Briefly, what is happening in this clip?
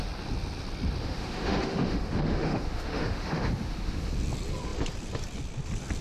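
Wind buffeting the camera microphone as a mountain bike rolls fast down a dirt forest trail, with tyres rumbling on the ground.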